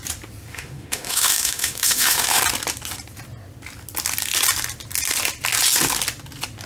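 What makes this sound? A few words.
card wrapper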